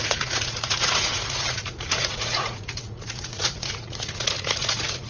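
Clear plastic packaging sleeve crinkling in irregular crackles as a rolled diamond painting canvas is slid out of it.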